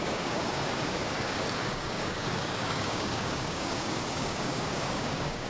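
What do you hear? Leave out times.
River rapids rushing through a narrow rock chute and pouring over boulders.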